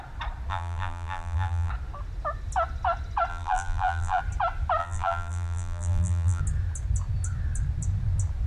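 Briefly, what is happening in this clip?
Wild turkeys yelping.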